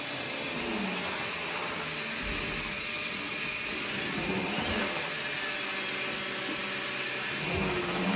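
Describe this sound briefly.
Maytag Satellite vacuum cleaner running while vacuuming, a steady whirring rush of motor and airflow.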